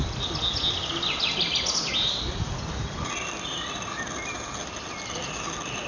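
Birds chirping and singing in trees over outdoor background noise, with a low rumble that fades out about three seconds in.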